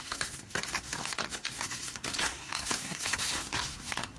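A folded sheet of printer paper being unfolded and smoothed out by hand: irregular crinkling and rustling that dies away about four seconds in.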